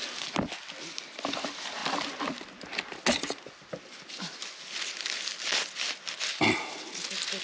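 Dry pine needles, fallen leaves and twigs rustling and crackling on the forest floor as someone moves over it, with several sharp snaps scattered through.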